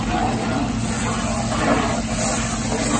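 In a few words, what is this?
ladle stirring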